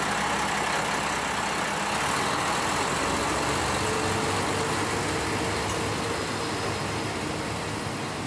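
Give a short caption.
Yuri Kogen Railway YR-1500 diesel railcars running at the platform with a steady engine note.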